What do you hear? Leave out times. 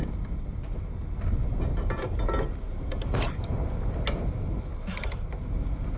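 Irregular metallic clicks and clanks as a steel cheater pipe and chain load binders on a flatbed trailer are handled, over a steady low rumble.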